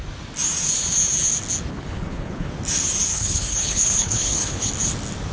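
Heavy surf-fishing reel buzzing in three spells of one to two seconds each, as a hooked shark is pumped and reeled toward the beach. Wind and surf rumble underneath.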